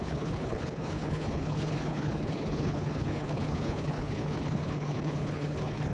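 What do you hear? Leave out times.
BMW S1000R's inline-four engine running at road speed, buried under steady wind rush on the microphone.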